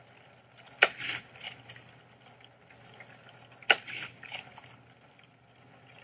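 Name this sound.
rifle gunshot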